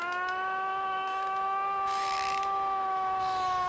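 Cow moose call: one long, steady wail held at a single pitch for about four seconds, starting to drop in pitch right at the end.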